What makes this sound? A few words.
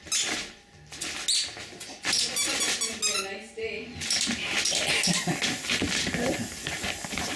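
wrapping paper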